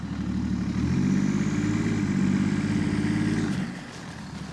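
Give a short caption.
BMW E39 530d's M57 three-litre straight-six turbodiesel revving in repeated bursts as the throttle goes on and off while the rear-wheel-drive car climbs a snowy dirt track.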